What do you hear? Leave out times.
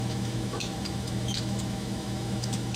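Scattered, irregular clicks of a computer mouse and keyboard keys over a steady low electrical hum.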